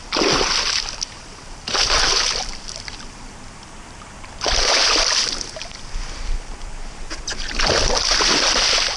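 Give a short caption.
A hooked pike thrashing at the water's surface beside a small boat, making a series of separate splashes.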